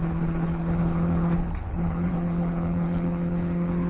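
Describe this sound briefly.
BMW race car engine heard from inside the cockpit at racing speed, held high in the revs with the pitch dropping sharply several times as the driver shifts gear or lifts off, along with a steady rush of road noise.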